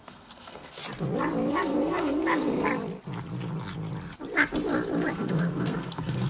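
A cat growling and grumbling while it eats wet food: a low rumbling voice that wavers up and down in pitch. It starts about a second in and goes on almost without a break, with a couple of faint clicks.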